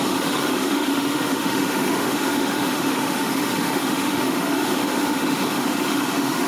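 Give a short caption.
Battered bread slices deep-frying in a kadai of hot oil: a steady sizzle and hiss over a steady low drone.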